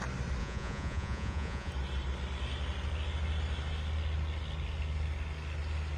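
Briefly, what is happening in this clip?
Heavy low engine rumble of a Darjeeling Himalayan Railway narrow-gauge toy train, mixed with a truck passing close by, slowly fading as they move off.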